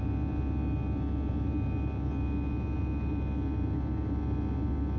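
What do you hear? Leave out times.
Steady in-cabin drone of an Airbus A319-111 in the climb: CFM56 engine hum with several steady tones over a low rumble of airflow.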